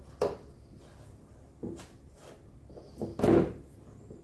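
KTM Duke 790 rider seat being pressed down onto the bike. Its base knocks against the frame four times, the loudest clunk about three and a half seconds in.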